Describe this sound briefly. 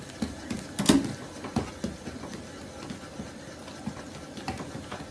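Husky puppy's paws and claws tapping and clicking irregularly on a hard deck as it hops up toward a treat held above it.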